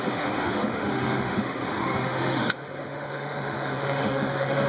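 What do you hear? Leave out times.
Motorboat engine idling just after starting.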